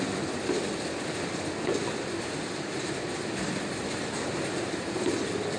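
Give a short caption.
Roach Gator Singulator powered roller conveyor running, its steel rollers rattling steadily as cardboard boxes travel over them, with a few sharp knocks along the way.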